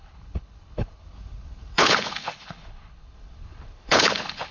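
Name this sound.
rifle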